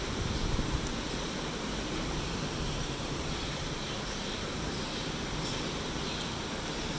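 A steady, even rushing noise with a few faint ticks.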